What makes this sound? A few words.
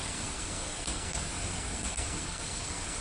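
computer mouse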